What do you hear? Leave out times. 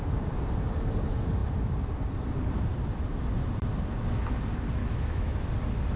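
Steady in-motion noise from a Jeep Trailhawk driving on a cleared winter road: a low rumble of tyres and road with a faint engine drone under it.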